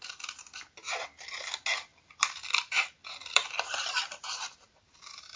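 Small paper snips cutting a curve through a strip of shimmer paper: a run of faint, short snips, with a brief pause about four and a half seconds in.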